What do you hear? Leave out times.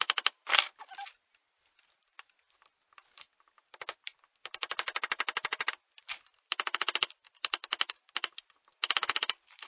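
Small hammer tapping a pin punch in several quick runs of rapid light taps with short pauses between, driving the reservoir retaining pins into a new brake master cylinder.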